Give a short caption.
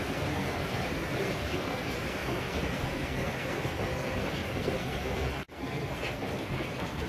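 Steady rain falling, an even hiss of downpour.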